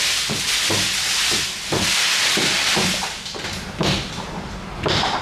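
Hand squeegee dragged over wet paint protection film on a car hood, a long rubbing swish as it pushes the slip solution out from under the film. A couple of short, sharp strokes follow near the end.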